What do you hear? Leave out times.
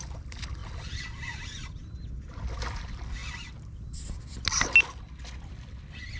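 Spinning reel cranked in short bursts with pauses, a stop-and-go lure retrieve, over a steady low rumble of wind on the microphone. Two sharp clicks come before the cranking sets in.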